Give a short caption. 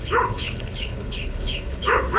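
A dog barking.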